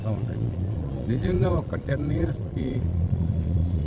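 A man speaking in short bursts over a steady low rumble of a motor vehicle running nearby.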